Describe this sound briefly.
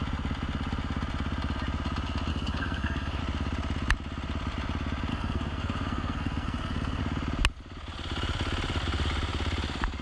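Motorcycle engines running on a group ride.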